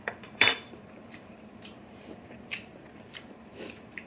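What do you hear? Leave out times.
Close-up eating sounds: chewing and biting.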